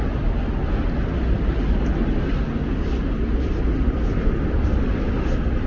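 Steady low rumbling outdoor noise: wind buffeting the microphone over a background of distant city noise.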